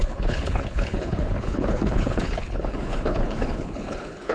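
Electric mountain bike rolling down a rough dirt trail: tyre noise with a low rumble, and repeated knocks and rattles from the bike over bumps and roots.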